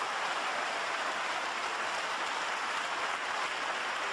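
Snooker audience applauding a difficult pot, steady clapping from a large crowd.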